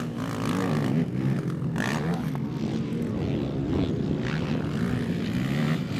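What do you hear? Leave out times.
Racing quad bikes' engines revving hard, their pitch climbing and dropping again and again as they accelerate, shift and pass, with several engines overlapping.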